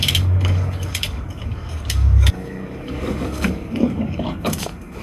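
Metal clinking and rattling as the steel parts and tools of a monster truck's planetary axle hub are handled and pulled apart, over a low steady hum that cuts off suddenly about two and a half seconds in.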